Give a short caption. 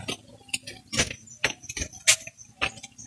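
Footsteps and creaks on a wooden plank floor: a string of irregular sharp knocks and clicks.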